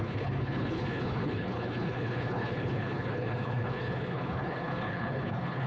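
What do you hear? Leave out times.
A VIA Rail F40PH diesel passenger locomotive and its coaches roll past with a steady engine drone and wheel noise.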